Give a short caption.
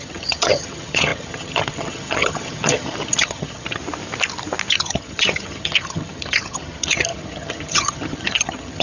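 Close-miked mouth sounds of eating a malai sandwich, a soft syrup-soaked chhena sweet.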